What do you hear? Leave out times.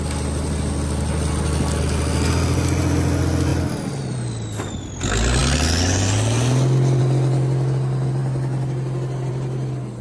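Heavy diesel vehicle's engine running under load through wet ground.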